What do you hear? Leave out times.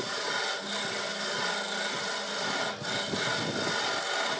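Wood lathe running while a hand-held turning tool cuts a spinning multi-coloured glued-up wood blank: a steady scraping hiss of the cut over the lathe's motor hum, with a few brief clicks along the way.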